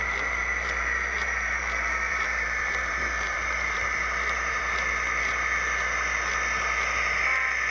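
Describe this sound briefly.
Model diesel locomotive's sound decoder playing a diesel engine running, with steady high whines on top.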